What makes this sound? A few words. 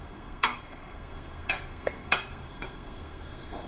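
spoon and bowl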